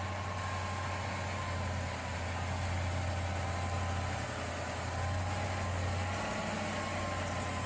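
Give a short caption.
Large truck engine running steadily: a constant low drone under a wide, even noise.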